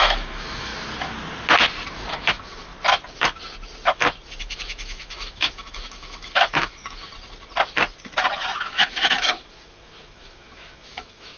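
Inlet manifold gasket being prised and peeled off a Honda K20 cylinder head, with a scraper working along the mating face: irregular sharp clicks and short scrapes. A denser patch of scraping comes about eight and a half seconds in, and then it goes quiet.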